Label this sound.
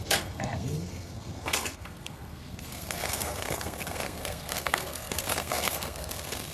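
sizzling food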